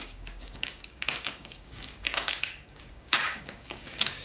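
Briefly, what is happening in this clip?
Black plastic bin liner and parcel tape being pulled, torn and crumpled by hand off a wrapped parcel, in a run of irregular crinkling and ripping rasps.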